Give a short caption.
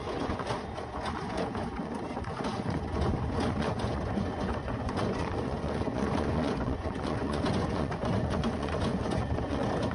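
Motorized mango pulping machine running and crushing mango pieces fed into its hopper: a steady, dense clatter full of small cracks.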